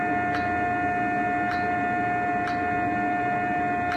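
Koolance EXC-800 recirculating water chiller running with a steady hum and a clear high tone, its pump set to its top speed. Four light clicks spaced about a second apart come from its front-panel menu buttons being pressed.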